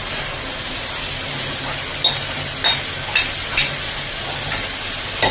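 Marinated chicken sizzling as it is tipped into a hot pan of fried masala. A metal spoon clinks sharply against the ceramic bowl and pan five times from about halfway through.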